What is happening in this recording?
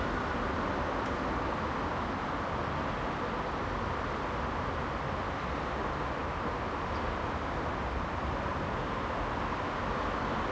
City streets from far away
Recorded from a window. You hear noises from the city, mostly the sound from cars on big street.
Recorded in Genoa, Italy.
field, ambient, field-recording, noise, ambiance, atmo, Italian, atmos, streets, city, town, recording, car, traffic, general-noise, Italy, street, atmosphere, down-town, background, soundscape, cars, ambience, background-sound, atmospheric